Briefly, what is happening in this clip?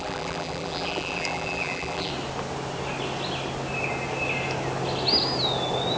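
Songbirds singing in spring woodland.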